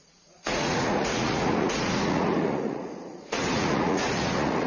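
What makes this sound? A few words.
firecracker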